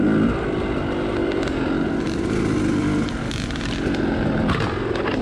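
Two-stroke Yamaha YZ dirt bike engine running hard on a woods trail, its pitch rising and falling as the rider works the throttle over the terrain, with a few brief knocks from the bumps.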